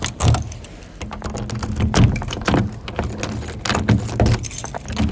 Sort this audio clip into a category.
Sound effects > Human sounds and actions